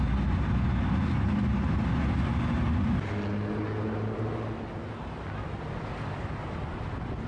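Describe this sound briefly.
Road traffic noise.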